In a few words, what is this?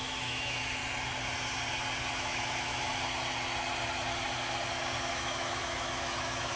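hair dryer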